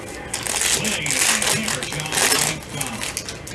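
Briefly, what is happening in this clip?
Foil wrapper of a Panini Prizm football hobby pack crinkling and tearing open.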